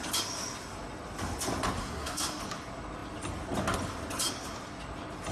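Automatic wire mesh panel welding machine running: a sharp stroke about once a second as the electrode row comes down and welds a cross wire, several strokes with a short hiss after them, over a steady machine noise.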